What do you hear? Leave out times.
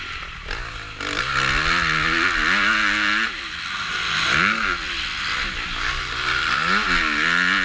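450cc motocross bike engine racing on the track, its pitch climbing under throttle and dropping back again and again through shifts and corners, with steady wind rumble on the microphone.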